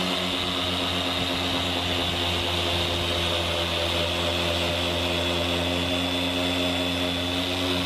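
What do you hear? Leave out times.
Harbor Freight 6-inch dual-action variable-speed polisher running steadily, its foam pad working finishing polish over car paint.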